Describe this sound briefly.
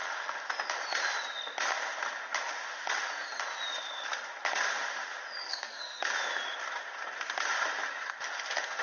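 Many fireworks going off at once: a dense, continuous crackle of pops and bangs.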